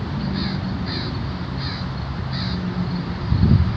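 A bird outside giving four short, faint calls, about two-thirds of a second apart, over a low steady background; a brief low thump near the end.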